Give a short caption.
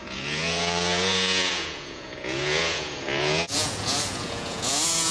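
Small 29cc two-stroke gas engine of a 1/5-scale HPI Baja 5T-style RC truck, revving up and dropping back over and over as the truck is driven hard.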